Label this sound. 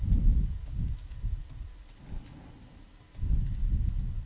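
keyboard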